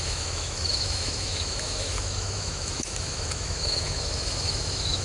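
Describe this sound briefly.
Steady chorus of insects, crickets or similar, making a constant high drone with faint chirps over a low rumble. A few sharp clicks or snaps stand out.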